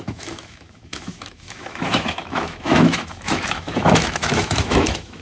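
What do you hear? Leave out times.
Packaging being torn and crumpled as a present is unwrapped: irregular rustling and tearing.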